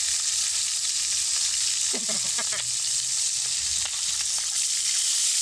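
Catfish pieces sizzling steadily as they fry in oil in an aluminium pan, with a metal spatula and fork moving them about.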